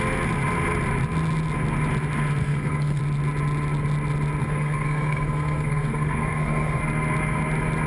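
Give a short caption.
Open-cockpit vintage sports racing car's engine, heard from the cockpit at racing speed, its pitch rising again and again as it accelerates through the corners and straights, with wind noise over the open cockpit.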